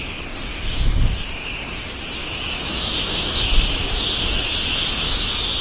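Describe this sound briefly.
Strong mountain wind.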